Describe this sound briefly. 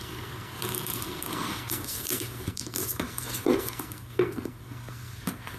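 Plastic shrink-wrap on a MacBook Pro box being pierced with a pen and torn off: crinkling and tearing plastic with scattered sharp clicks.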